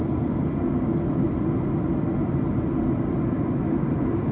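Steady low roar of a jet airliner in cruise, heard inside the cabin: engine and airflow noise, even and unchanging.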